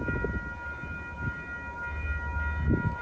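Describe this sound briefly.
Railroad warning bell ringing with a steady high tone, over gusty wind noise on the microphone.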